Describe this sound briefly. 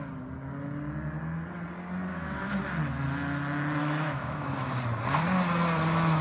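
Opel Corsa rally car's 2.0-litre C20NE four-cylinder engine revving hard as it approaches, growing steadily louder.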